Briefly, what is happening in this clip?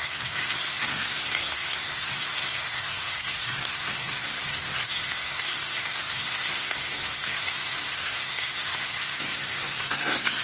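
Chicken pieces in thick spiced masala sizzling steadily in a pan, a continuous crackling hiss of the chicken kosha being fried down.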